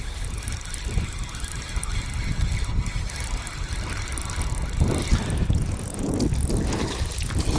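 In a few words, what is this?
fishing reel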